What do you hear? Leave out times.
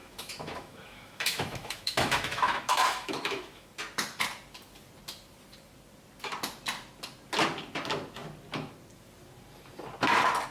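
Plastic casing of a washing machine's controller module being handled and pried open.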